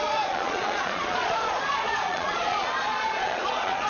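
A loud, dense crowd of ringside spectators shouting and cheering at a boxing bout, many voices overlapping continuously.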